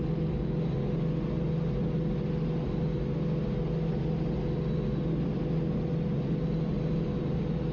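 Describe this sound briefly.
Robinson R44 helicopter in steady cruise flight: its six-cylinder Lycoming piston engine and rotors running as an even, unchanging drone, with a faint high whine above it.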